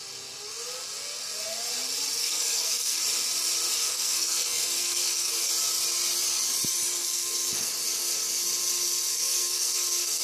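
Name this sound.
electric motor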